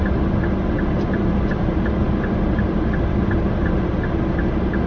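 Inside a car cabin, the engine and cabin hum run steadily under an evenly repeating tick of the turn-signal flasher, about two to three ticks a second.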